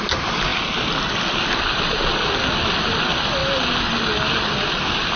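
Steady hiss of splashing water from the lake's spray fountain, with one sharp click near the start as the spinning reel is handled.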